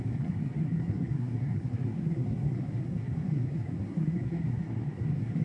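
Steady low drone of a running vehicle engine, holding an even pitch and level.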